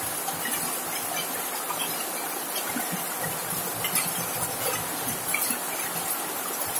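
Heavy rain falling steadily on a corrugated zinc (seng) roof: a dense, even hiss of rainfall with many small ticks of drops striking the metal.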